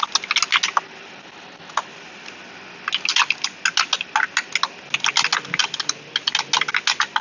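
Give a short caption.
Typing on a computer keyboard: quick runs of keystrokes.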